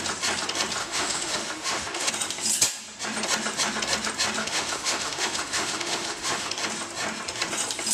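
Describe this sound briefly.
5 HP Galloway round-rod hit-and-miss engine running on its saw rig, barn-fresh and run for the first time in a long time.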